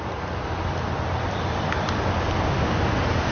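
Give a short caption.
Approaching diesel freight locomotives, EMD SD70ACe and GE C44-9W units, running with a steady low engine rumble that grows slowly louder as they draw nearer.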